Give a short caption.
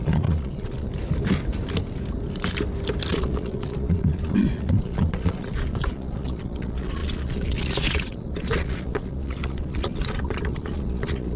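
Irregular rustling, scraping and knocking of a wire-mesh fish trap and a plastic sack being handled as snakeheads are emptied from the trap, with a few dull thumps.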